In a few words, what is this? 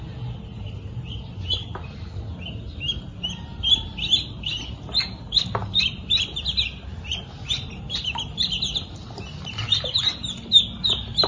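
duckling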